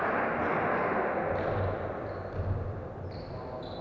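Echoing sports-hall noise from players on a volleyball court, louder at the start and fading, with a couple of dull thuds around the middle and short high squeaks near the end.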